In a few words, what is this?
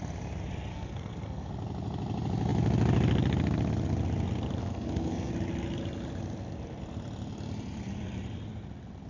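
motorcycle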